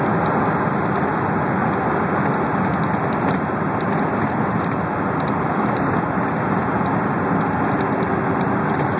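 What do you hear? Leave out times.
Steady engine and road noise inside a moving transit bus, with faint light rattles and ticks from the cabin.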